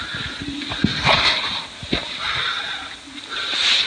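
A sharp knock about a second in and a lighter click about a second later, over faint breathy hiss.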